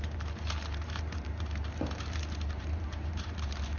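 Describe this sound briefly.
Budgerigars pecking and husking seed on newspaper: many small beak clicks and taps on seed and paper.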